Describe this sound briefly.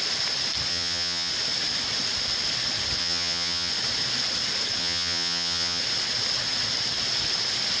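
Small rocky forest brook babbling steadily, water rushing and splashing over stones and little cascades.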